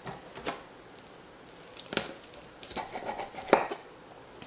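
Chef's knife cutting raw rabbit directly on a granite countertop: several irregular sharp knocks and clicks of the blade meeting the stone and the meat, the loudest about three and a half seconds in.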